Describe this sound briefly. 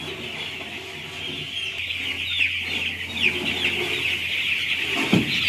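A flock of broiler chicks peeping non-stop in a dense, high chorus of countless overlapping calls. Underneath, a rake scrapes through the dry litter at intervals.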